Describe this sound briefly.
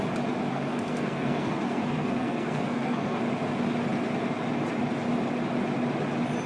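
Fire trucks' diesel engines running steadily.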